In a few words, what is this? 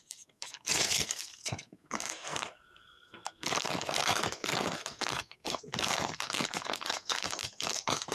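plastic bag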